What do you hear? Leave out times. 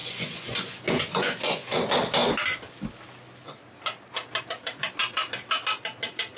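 Metal ladle clanking and scraping against a wok as fried rice is stir-fried, with the food sizzling.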